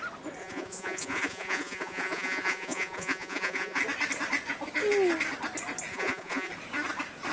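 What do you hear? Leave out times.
A flock of waterfowl, ducks and geese, calling continuously with many overlapping calls.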